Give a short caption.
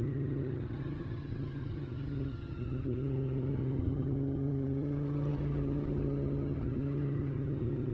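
A vehicle's engine accelerating and easing off again and again.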